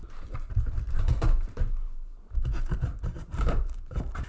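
Box cutter slicing through the packing tape along the top seam of a cardboard box, in several scratching, tearing strokes, with dull thuds from the box being pressed and handled.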